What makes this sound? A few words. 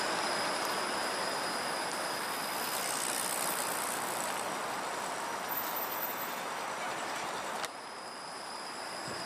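streetcar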